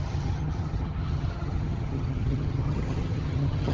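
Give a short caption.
Heavy construction machinery's diesel engine running steadily, a deep continuous hum with mechanical noise over it.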